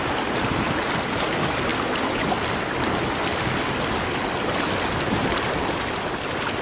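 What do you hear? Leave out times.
Fast-flowing snowmelt mountain creek rushing and splashing over rocks between snowbanks: a steady, even rush of water.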